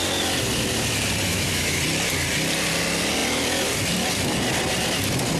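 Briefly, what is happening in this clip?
Dirt bike engine running under load, its pitch rising and falling as the throttle is worked, over a steady rush of noise.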